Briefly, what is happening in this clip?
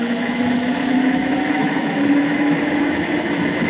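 Electric train's traction motors humming with a whine that rises slowly in pitch as the train accelerates out of the station, heard from inside the passenger car.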